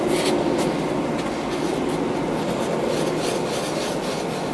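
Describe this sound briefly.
A paintbrush rubbing and scrubbing paint onto a canvas, in strokes that swell and fade.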